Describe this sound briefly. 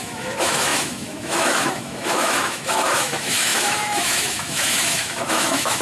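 A long-handled broom sweeping a sandy dirt floor.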